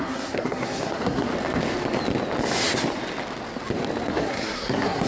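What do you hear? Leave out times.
New Year fireworks going off continuously.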